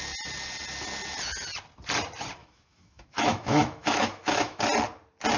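Yellow-and-black DeWalt cordless impact driver driving a roofing screw through a galvanized metal ridge cap into corrugated steel roofing: one steady run of about three seconds, then a string of short trigger bursts as the screw is seated.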